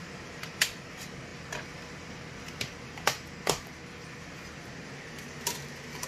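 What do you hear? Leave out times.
Plastic DVD case being handled and opened and the disc lifted off its hub and set into a DVD player's disc tray: a string of sharp, irregular plastic clicks and clacks over a low steady hum.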